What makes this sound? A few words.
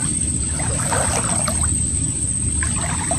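water splashing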